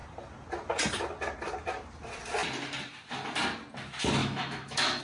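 Sheet-metal ductwork being worked by hand: irregular metallic clanks, knocks and rattles, with the loudest thud about four seconds in and another shortly after.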